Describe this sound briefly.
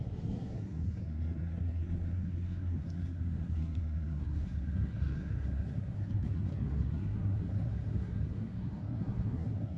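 Engines of off-road vehicles running and revving on sand: a steady, loud engine drone that rises and falls in pitch now and then.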